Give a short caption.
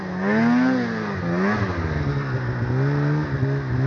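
Polaris snowmobile engine running hard through deep snow, its pitch wavering with the throttle.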